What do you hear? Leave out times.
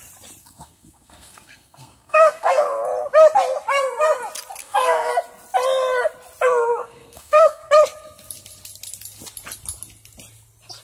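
Dogs barking and yipping in bouts, several voices overlapping.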